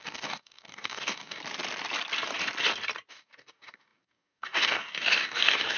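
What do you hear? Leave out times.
Thin clear plastic bag crinkling as it is handled and emptied, with Lego Duplo bricks clattering inside. It comes in about four bursts, with a short silence before the last.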